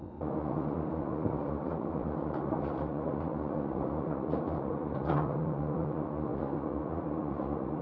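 Steady rumbling drone of raw NASA solar sonification, the Sun's vibrations turned into sound, cutting in abruptly about half a second in and holding at an even level, with faint clicks scattered over it.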